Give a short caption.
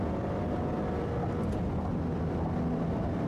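2015 Subaru WRX's turbocharged 2.0-litre flat-four heard from inside the cabin over road and tyre noise, accelerating.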